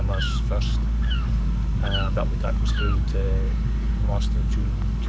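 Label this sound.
bird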